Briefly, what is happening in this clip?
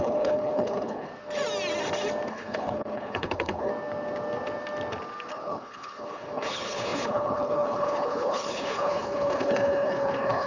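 Asphalt shingles being stripped and cut away from a barn roof: a few short, harsh, rattling bursts.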